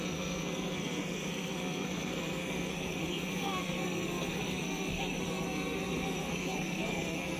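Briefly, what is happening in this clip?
JCB 3DX backhoe loader's diesel engine running steadily under load as the backhoe digs soil.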